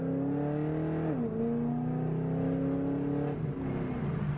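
The 6.2-litre V8 of a full-bolt-on tuned 5th-gen Chevrolet Camaro SS pulling under acceleration in fourth gear, heard from inside the cabin. The engine note climbs in pitch, dips about one and a half seconds in, climbs again, and falls away near the end.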